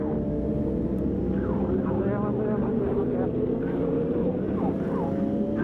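Motorcycle engine running steadily at low speed in slow traffic, its pitch creeping slowly upward.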